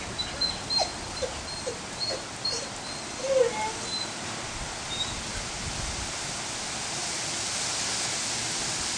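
A dog giving a few short whimpers and yips, clustered in the first half, the loudest a little before the middle.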